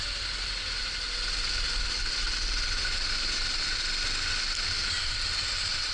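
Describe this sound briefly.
Onboard sound of a racing kart's engine running at speed, a steady high-pitched engine note with low wind buffeting on the microphone.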